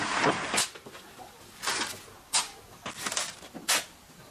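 Cement poured from a bag onto a pile of coarse sand, then a shovel scraping sand in a steel wheelbarrow, four strokes about a second apart.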